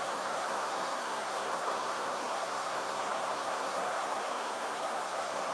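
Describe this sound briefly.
Rushing water of a fast mountain stream tumbling over a small stepped weir and rocks: a steady, even rush.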